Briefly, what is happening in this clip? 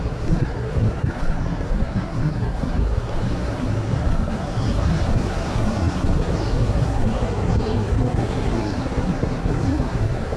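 City street ambience heard while walking: a steady low traffic rumble.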